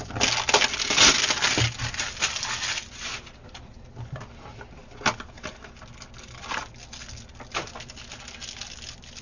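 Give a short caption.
Crinkling and tearing of trading-card packaging as a Panini Select hanger box and its pack are opened.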